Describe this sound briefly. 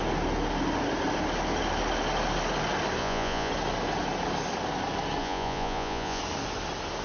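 A Class 158 diesel multiple unit running into the platform, its underfloor diesel engines and wheels on the rails growing louder as it draws alongside. The sound eases as the train slows to a stand.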